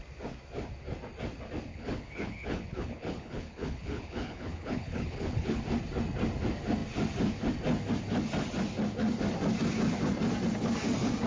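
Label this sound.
steam locomotive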